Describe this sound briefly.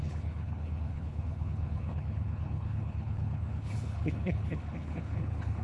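Chevrolet Cheyenne pickup's engine idling steadily just after a cold start, a low pulsing rumble.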